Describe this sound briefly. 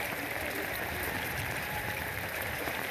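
Fast-flowing floodwater rushing along a flooded lane, a steady, even rush of water.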